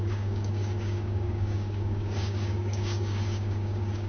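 Hands rubbing softened butter across a sheet of rolled-out brioche dough: soft, irregular swishing strokes, over a steady low hum.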